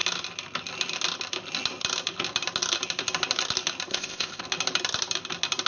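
Bare Yamaha Jupiter MX four-stroke single engine, cylinder head off, being turned over again and again with the kick-starter: a fast, continuous mechanical clatter of clicking gears and the kick-start ratchet. The engine is cranked to test that the oil pump lifts oil up to the head.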